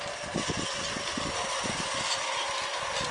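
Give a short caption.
Gas-fired live-steam garden-railway locomotive running.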